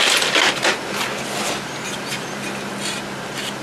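Light handling noise with two small sharp knocks in the first second, as a metal motor housing and tools are handled on a workbench. This is followed by quiet room tone with a faint steady hum.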